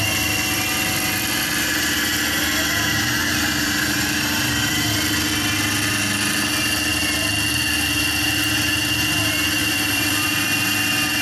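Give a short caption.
Milling machine running: the spindle turns an end mill cutting a pocket into a metal knife part under flood coolant.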